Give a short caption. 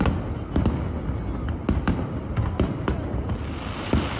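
Fireworks display.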